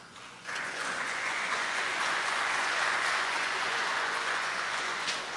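Church congregation applauding, starting about half a second in, holding steady and dying away near the end.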